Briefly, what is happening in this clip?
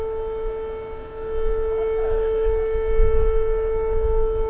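Air raid siren sounding one steady, held tone, with a low rumble underneath.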